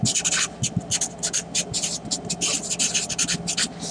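Marker pen writing on paper: a quick, irregular run of faint, short scratchy strokes.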